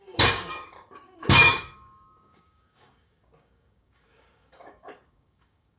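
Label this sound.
dumbbell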